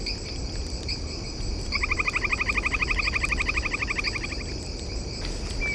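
Jungle night ambience of a steady insect chorus with soft repeated chirps. About one and a half seconds in, a loud rapid trill of about a dozen pulses a second starts and runs for nearly three seconds, and a short chirp comes near the end.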